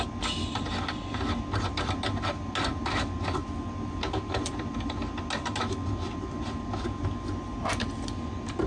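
Small irregular metallic clicks and scrapes of threaded coax connectors being screwed together by hand: a PL-259 to SO-239 right-angle adapter's coupling nut threading onto a connector port. They sound over a low steady hum.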